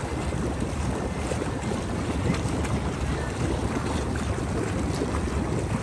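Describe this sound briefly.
Hot tub jets running, churning and splashing the water in a steady rush.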